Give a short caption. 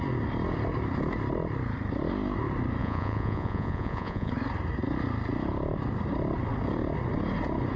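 Off-road motorcycle engine revving hard, its pitch climbing and dropping again and again with throttle and gear changes as the bike is ridden through an enduro test.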